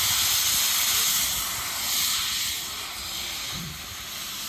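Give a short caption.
Steam locomotive 86 1333-3 venting steam low at the front near the cylinders.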